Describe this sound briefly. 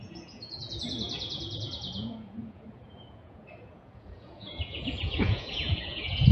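Songbirds singing in a woodland, repeated phrases with fast trills, one after another.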